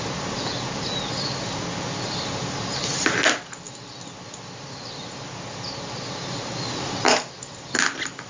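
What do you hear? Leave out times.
Tweezers and a tiny retainer screw clicking against a metal lens barrel while the screw is being started.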